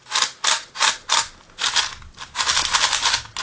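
Fangshi GuangYing 3x3 speed cube being turned by hand: plastic layers clicking and clacking as they turn. Single turns come about a quarter to half a second apart, with a quick run of turns about two and a half seconds in.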